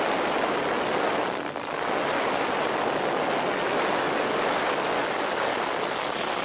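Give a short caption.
Wind rushing over the microphone of a camera mounted on an MFD Nimbus Pro 1900 mm RC plane in flight.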